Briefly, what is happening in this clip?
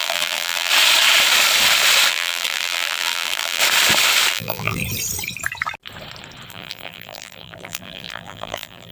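Whole fish frying in hot oil in a pan: a loud, steady sizzle that swells now and then as the fish are turned with chopsticks.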